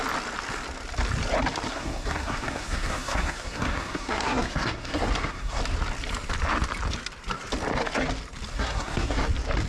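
Full-suspension mountain bike descending rocky singletrack: tyres crunching over gravel and stone steps, with a steady run of knocks and rattles from the bike. A low rumble of wind on the microphone runs under it.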